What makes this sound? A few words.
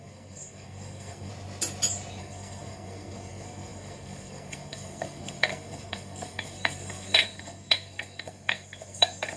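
mortar and pestle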